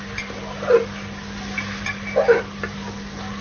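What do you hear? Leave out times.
Bone-in mutton pieces sizzling in hot mustard oil with whole spices in an aluminium pressure cooker.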